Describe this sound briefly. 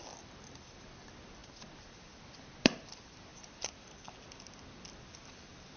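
Small clicks and brief rustles of a hunting knife being handled in its leather sheath.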